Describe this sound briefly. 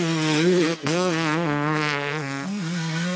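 Two-stroke dirt bike engine revving hard on a motocross track, its pitch rising and falling as the throttle opens and closes.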